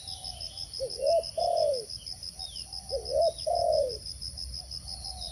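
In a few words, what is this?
dove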